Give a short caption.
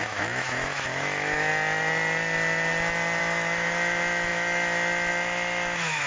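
Small two-stroke brush cutter engine idling.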